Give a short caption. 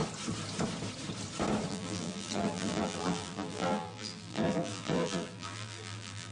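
Kitchen tap running steadily into a stainless steel sink while air fryer baskets are scrubbed with a sponge.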